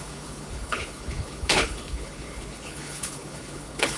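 A few light knocks and clicks of kitchen bowls and utensils being handled on a counter, over a low steady hum.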